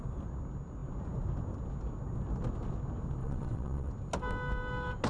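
Steady road and engine rumble inside a moving car, with a car horn sounding once, a steady tone lasting about a second, near the end.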